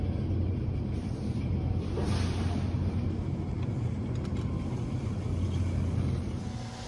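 Wide dust mop pushed along a tiled floor, a steady low rumbling swish that eases off about six seconds in.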